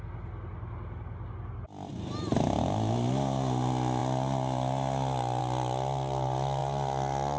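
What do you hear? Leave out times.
A low vehicle rumble.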